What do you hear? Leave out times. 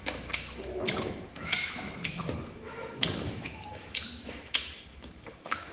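Close-up chewing and mouth sounds of a person eating by hand from a plate, with irregular small clicks and smacks throughout.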